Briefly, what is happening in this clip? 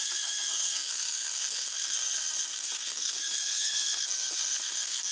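Electric angle grinder with an abrasive disc sanding the edge of laminated plywood.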